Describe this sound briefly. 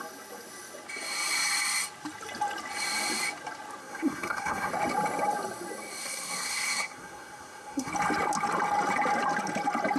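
Scuba diver's regulator breathing underwater.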